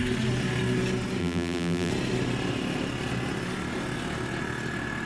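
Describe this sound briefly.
Small motorcycle engine of a loaded three-wheeled cargo motorcycle running steadily as it drives away, slowly fading.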